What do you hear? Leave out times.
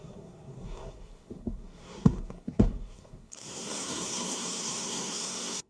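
A car seat being knocked and set into place in the car's doorway, a few separate thumps and knocks.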